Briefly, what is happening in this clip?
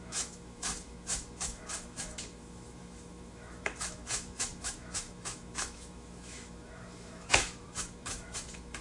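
Knife chopping onions and green peppers.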